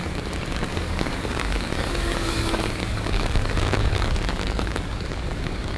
Ln., Sec., Anhe Rd., Da’an Dist., Taipei City - Walking in the rain
Thunder, Upcoming rain, traffic sound